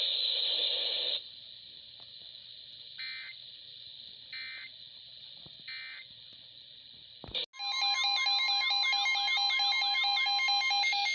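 Weather radio ending a broadcast in static, then three short warbling data chirps about a second and a half apart: the SAME end-of-message code. About seven and a half seconds in, several weather radios sound their warning alarms at once, a steady alert tone layered with warbling, sweeping tones. The steady tone stops shortly before the end.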